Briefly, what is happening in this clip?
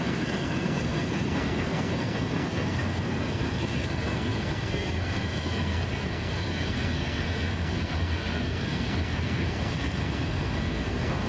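Cars of a mixed freight train rolling steadily past close by, the wheels clacking over the rail, with faint high squeal tones now and then.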